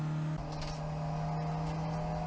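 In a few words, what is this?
race car engine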